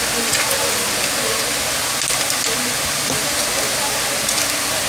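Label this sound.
smartphone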